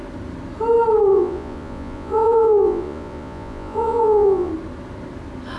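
A woman imitating an owl: three drawn-out "whoo" hoots about a second and a half apart, each falling in pitch.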